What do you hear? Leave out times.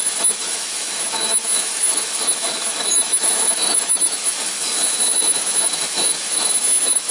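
Aluminum-plastic composite pipe extrusion line running: a steady machine hiss with thin high whines and many small irregular ticks.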